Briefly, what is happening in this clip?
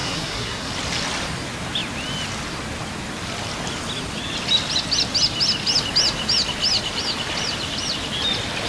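Open shoreline ambience: a steady low wash of wind and water.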